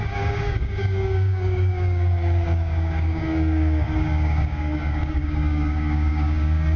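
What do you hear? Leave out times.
2009 Kawasaki ZX-6R's 600 cc inline-four sport-bike engine heard from onboard at track pace.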